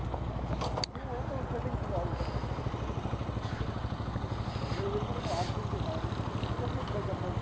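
An engine idling steadily, with people talking in the background and a brief click about half a second in.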